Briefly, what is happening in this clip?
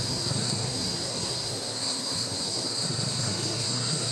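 A motorcycle rolling slowly at low revs over a wooden plank bridge, its low engine note joined by a few knocks from the planks.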